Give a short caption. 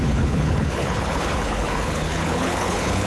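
A convoy of pickup trucks driving over rough dirt ground, with the engines running and the tyres making a steady noise.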